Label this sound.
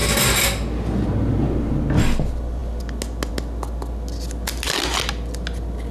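scraping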